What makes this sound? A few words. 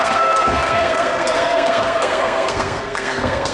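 boxing match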